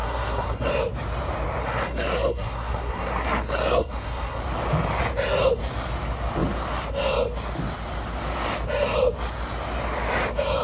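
A person blowing through pursed lips onto wet acrylic pour paint to push the puddle outward into a bloom. About nine breathy blows in a row, each a little over a second long, with short breaths in between.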